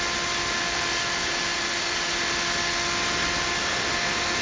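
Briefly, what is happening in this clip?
Electric motor and propeller of an FPV Raptor model plane in flight, heard from the onboard camera: a steady whine under a rush of air noise.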